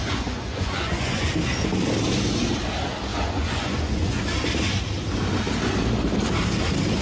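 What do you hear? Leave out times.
Loaded coal train's freight cars rolling past close by: a steady rumble and clatter of steel wheels on rail.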